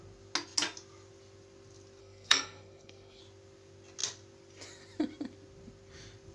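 Metal cutlery clinking and tapping against a ceramic bowl as a baked potato is split open and worked with a knife and spoon: a handful of sharp, separate clinks, the loudest about two and a half seconds in, over a steady low hum.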